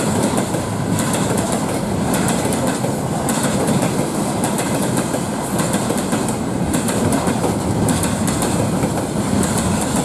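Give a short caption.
Freight train of loaded container flatcars rolling past, a steady rumble of steel wheels on rail with frequent clicks as the wheels cross rail joints.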